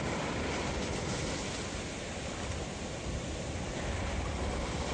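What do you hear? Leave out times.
Ocean surf breaking and washing up a sandy beach around dark rocks.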